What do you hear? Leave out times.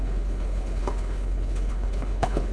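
Tennis ball struck back and forth in a rally.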